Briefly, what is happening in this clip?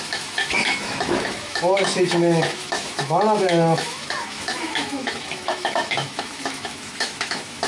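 Wooden spatula stirring spaghetti and sauce in an aluminium pan on a gas stove: scraping and clicking against the pan over a light sizzle.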